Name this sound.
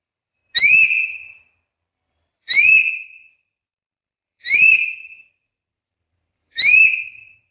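lory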